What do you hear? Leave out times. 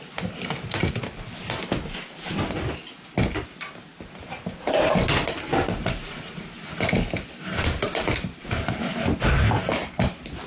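Hand-crank apple peeler-corer-slicer being turned through an apple: irregular metallic clicks and knocks from the crank and gearing.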